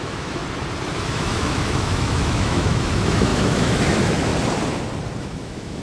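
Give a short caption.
Sea surf.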